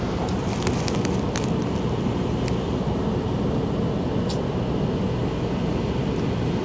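Semi-truck's diesel engine idling with a steady low rumble, with a few light clicks in the first couple of seconds.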